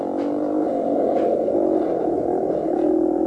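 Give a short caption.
Small 150cc dirt bike engine revving up and down as it is ridden, its pitch rising and falling with throttle and gear changes, sounding muffled from the rider's helmet.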